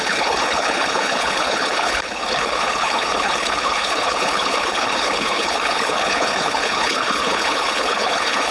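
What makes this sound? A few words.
stream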